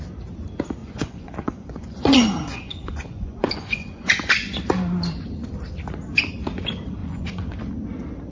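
Tennis rally on a hard court: a string of sharp pops as the ball is struck by the rackets and bounces, the loudest shots about two and four seconds in. A short falling vocal grunt comes with the shot about two seconds in.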